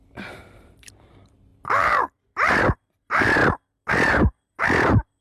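A man imitating a crow with his voice: a run of six loud caws, evenly spaced about every three-quarters of a second and starting about one and a half seconds in, each one arching up in pitch and falling away.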